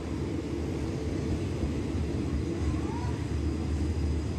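Diesel-hauled express train standing at the platform with its engines running: a steady low drone.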